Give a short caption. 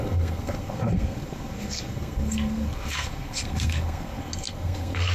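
Irregular knocks and clicks as a hand turns the rotor of a homemade generator built from microwave-oven transformer cores, over a low steady hum.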